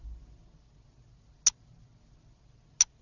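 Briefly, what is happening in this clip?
Close-up handling sounds of makeup repair.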